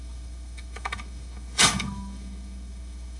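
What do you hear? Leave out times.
Garrard Synchro-Lab record changer cycling: scattered soft clicks and clacks from its mechanism.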